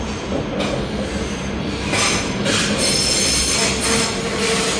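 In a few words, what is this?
train wheels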